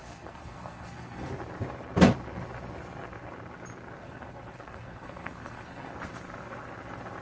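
Saucepan of green beans at a rolling boil on an electric coil burner, a steady bubbling hiss. A single sharp knock about two seconds in stands out above it, just after a few softer taps.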